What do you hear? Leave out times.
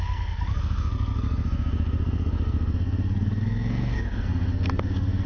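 Honda Africa Twin adventure motorcycle engine idling.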